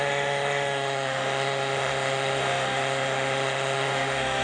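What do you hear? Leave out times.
Oshima 2P earth auger's 49.9 cc single-cylinder two-stroke engine running at high, steady speed as the auger bores into the soil.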